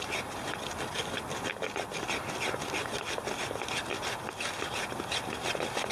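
A flat wooden board rubbed rapidly back and forth over a weathered plank, rolling a wad of cotton and wood ash between them to build an ember by friction. It makes a steady scraping with a dense run of sharp clicks and crackles.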